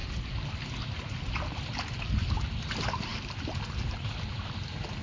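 Pond water splashing and gurgling lightly in short bursts as koi move at the surface and a hand strokes one, over a steady low background noise.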